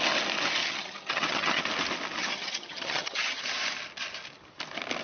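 Plastic corn chip bag crinkling while crisp corn chips are taken out and rustle as they are laid into a frying pan, with a short lull about four and a half seconds in.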